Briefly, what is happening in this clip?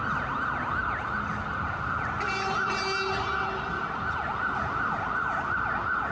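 Emergency vehicle siren on a city street.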